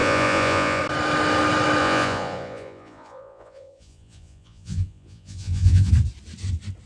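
Hand-held hair dryer blowing with a steady whirring and a faint whine. It is switched off about two seconds in, and the motor spins down with a falling pitch over about a second and a half. Faint irregular rubbing and handling noises follow near the end.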